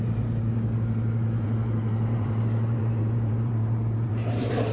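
A boat motor running steadily, a constant low hum.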